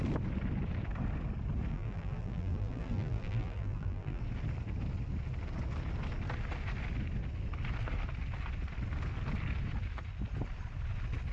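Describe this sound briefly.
Wind buffeting the action camera's microphone on a fast mountain-bike descent, a steady heavy rumble, with the tyres running over loose gravel and short knocks and rattles from the bike throughout.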